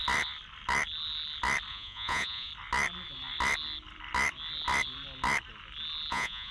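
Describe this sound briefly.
Rain frog calling close up.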